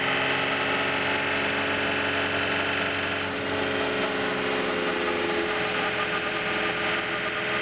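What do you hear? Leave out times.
Audi R18 e-tron quattro's V6 diesel engine and drivetrain running at low, steady revs, heard from inside the cockpit, with a high mechanical whir over the engine note.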